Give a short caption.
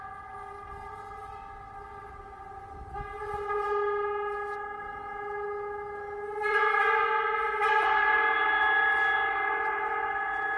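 Paiste 34-inch Symphonic gong ringing, its overtones sustaining as a steady humming wash while it is played with a pair of mallets.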